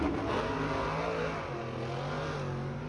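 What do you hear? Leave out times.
Monster truck engines revving hard as the trucks race over dirt jumps, the engine pitch rising and falling again and again.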